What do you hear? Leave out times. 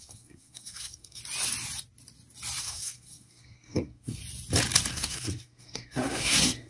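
Scissors snipping through a folded strip of paper to cut it into thin strips.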